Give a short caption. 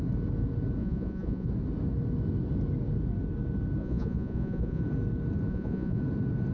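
Cabin noise of a Boeing 737-500 on final approach: the steady rumble of its CFM56 turbofan engines and rushing airflow, with two steady whining engine tones above it.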